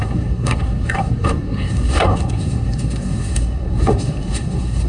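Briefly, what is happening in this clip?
Scattered metallic clicks and clinks as a front wheel hub bearing assembly and its brake dust shield are worked onto the drive-axle splines and against the steering knuckle.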